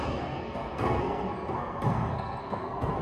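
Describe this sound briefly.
Racquetball rally.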